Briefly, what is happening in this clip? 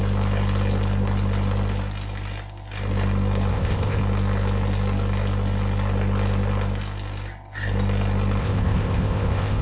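Homemade vacuum tube Tesla coil running, its plasma flame giving a loud, deep mains buzz over a hiss; the supply is a microwave-oven-transformer voltage doubler.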